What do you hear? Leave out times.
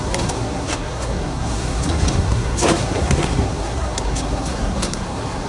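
Knife blade worked into the cross-split end of a wooden stick, giving scattered small clicks and cracks of the wood.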